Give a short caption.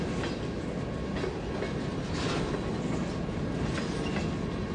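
Freight cars of a mixed freight train rolling past close by. Their steel wheels keep up a steady rumble on the rails, with scattered clicks and clacks as the wheels cross rail joints.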